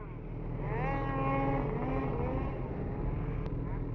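Two-stroke snowmobile engine: the throttle is chopped just after the start, then it revs up about a second in, holds a steady pitch and eases off.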